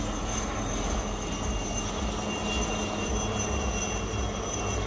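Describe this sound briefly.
Three turboshaft helicopters, an Alouette III and two HAL Dhruvs, flying past overhead in formation.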